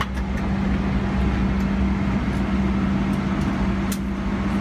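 Steady cabin hum of a Boeing 777-300ER with its air-conditioning running, a constant low drone with a steady tone in it. Two brief clicks, one just after the start and one about four seconds in.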